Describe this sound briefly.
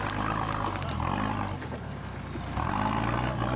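Nissan Patrol 4x4's engine running under load as it crawls over rough ground, revving up and dropping back several times.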